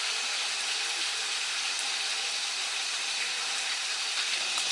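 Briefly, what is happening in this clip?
Portable butane stove burner hissing steadily under a frying pan, with a few faint ticks.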